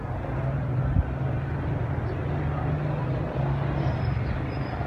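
Steady rumble of motor traffic with a low engine hum. A single low thump comes about a second in.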